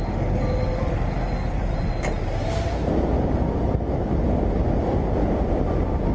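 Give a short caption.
Motorcycle running along a highway: steady engine and wind rush on the bike's camera.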